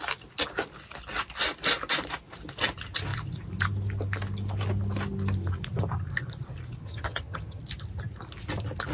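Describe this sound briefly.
Close-miked eating sounds of tilapia in coconut milk with rice: chewing, with many irregular sharp wet mouth clicks and smacks.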